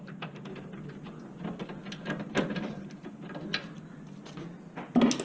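Ratchet wrench clicking in short irregular runs as a nut is turned down, with one sharp metal knock about five seconds in.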